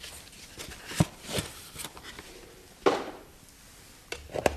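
A DJI Mavic Pro intelligent flight battery being taken out of its packaging and handled: scattered clicks, taps and rustles of the box, the sharpest about a second in and again near three and four and a half seconds.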